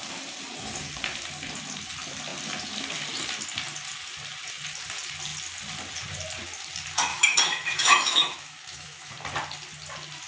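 Cut okra (bhindi) frying in hot oil in a kadhai, a steady sizzle. About six and a half to seven and a half seconds in, a utensil stirs, scrapes and knocks against the pan.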